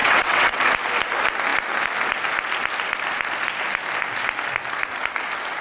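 Audience applause dying down: dense clapping at first, thinning to scattered single claps and fading out near the end.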